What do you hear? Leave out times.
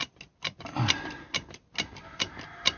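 Trolley jack being placed and worked under the Land Rover Defender's front axle: an irregular run of metallic clicks and clatter from the jack and its handle.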